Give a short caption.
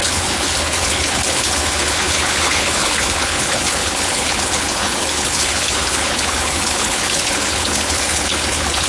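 Steady rain falling, with many scattered drop hits close by and a low rumble underneath.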